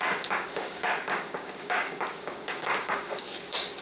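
A metal utensil stirring buttercream icing in a glass bowl, clicking against the glass about three times a second.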